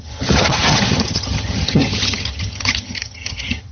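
Plastic sweet wrapper crinkling and crackling in the hands as it is handled and squeezed, in irregular bursts with a couple of louder crackles about a second and two seconds in.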